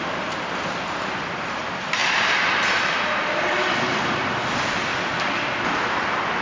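Ice hockey play on a rink: a steady hiss of skates on the ice with a few sharp clacks. About one and a half seconds in, a louder scraping hiss comes in suddenly and holds.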